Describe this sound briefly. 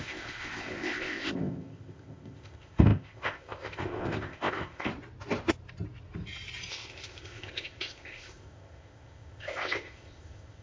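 Kitchen tap water running and splashing in several short spells.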